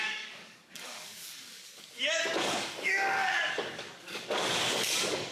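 Wordless shouting and yelling at ringside during a pro wrestling match, with a couple of heavy thuds on the ring canvas in the second half as the wrestlers move in the ring.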